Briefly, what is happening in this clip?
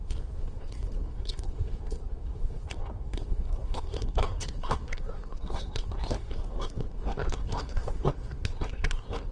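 Close-miked chewing and biting of a person eating chicken adobo by hand, a run of many short sharp clicks and crunchy bites over a steady low hum.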